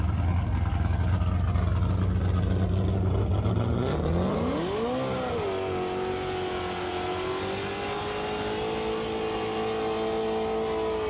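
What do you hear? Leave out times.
Naturally aspirated 454-cubic-inch LS V8 in a drag-racing pickup.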